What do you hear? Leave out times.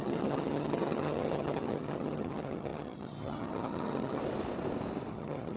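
Yamaha R15 V3's single-cylinder engine running at speed in fifth gear, mixed with heavy wind rush on the microphone.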